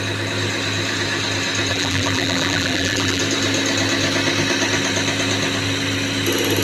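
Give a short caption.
Common-rail diesel injector test bench running with a Siemens/Continental injector from a Skoda Rapid firing on it: a fast, even ticking over the steady hum of the bench's pump drive.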